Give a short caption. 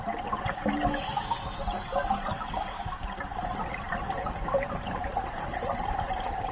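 Scuba exhaust bubbles heard underwater, muffled.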